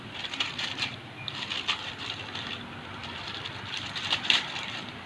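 Clear plastic wrapping crinkling in a few short, faint spurts as a new motorcycle cylinder block is handled in its bag, over a steady low background hum.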